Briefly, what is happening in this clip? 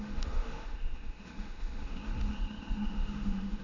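Enduro motorcycle engine revving up and falling back as the bike is ridden along a muddy track.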